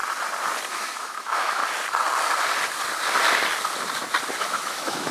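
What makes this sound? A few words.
snowboard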